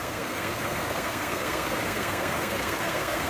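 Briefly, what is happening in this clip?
Water pouring over a small weir in a shallow stream, a steady rushing splash.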